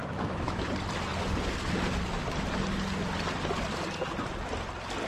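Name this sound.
wind and water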